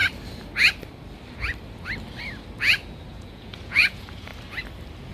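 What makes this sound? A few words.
magpie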